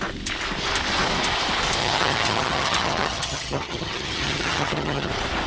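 Wind rushing over the microphone of a camera carried by a skier going downhill at speed, as a loud, steady rumble. Under it, skis scrape and carve on packed, groomed snow.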